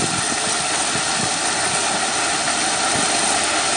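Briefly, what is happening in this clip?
Diesel locomotive engine running steadily while hauling ballast hopper cars, with a few low rumbling bursts.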